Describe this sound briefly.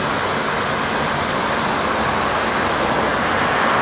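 Aquarama Stargate S111 R car wash gantry running over a car, with a steady machine hum and water spraying.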